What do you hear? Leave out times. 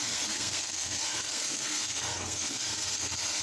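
Kitchen knife chopping jute leaves on a wooden cutting board: irregular knocks of the blade through the leaves onto the wood, over a steady hiss.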